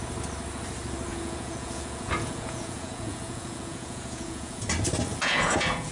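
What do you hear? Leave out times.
Metal clanking from tools and lug nuts being handled at a heavy truck's front wheel hub during a wheel change.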